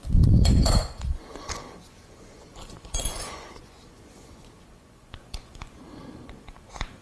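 Small RC landing-gear parts handled on a stone worktop: a loud bump and clatter about half a second in, a short crinkly rustle a little after three seconds, then faint clicks and clinks as a foam wheel and wheel collar are fitted onto the nose-gear axle.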